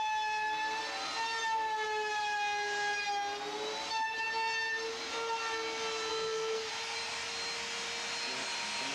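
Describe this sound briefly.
Handheld electric router running with a loud, steady whine as it trims the edges of a wooden canoe's rails.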